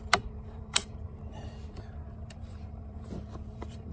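Two sharp plastic clicks a little over half a second apart, about half a second in, from the control lever of a Stihl MS 250 chainsaw being set while the saw is not running, over a faint steady hum.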